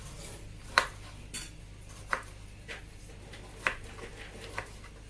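A few separate light clinks and taps of kitchen utensils against dishes, spaced a second or so apart, over a steady low hum.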